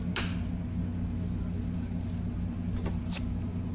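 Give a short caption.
Small handling clicks as the mixer's circuit board and parts are moved about on the workbench.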